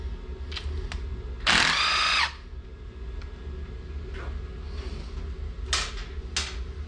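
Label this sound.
cordless drill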